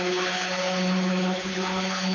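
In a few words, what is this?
miter saw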